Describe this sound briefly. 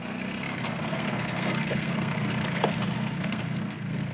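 Livestock lowing.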